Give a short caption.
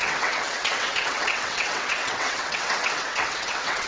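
Audience applause that breaks out suddenly after a near-silent pause, a dense clatter of many hands clapping that slowly dies down.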